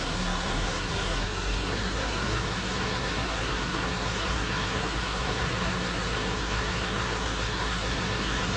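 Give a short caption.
Oliver 1850 tractor engine running steadily while its hydraulic pump pumps the hydraulic oil down and out through a hose into a bucket.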